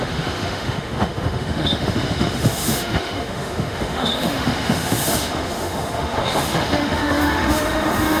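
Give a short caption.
New Jersey Transit push-pull passenger train of Comet coaches passing close by.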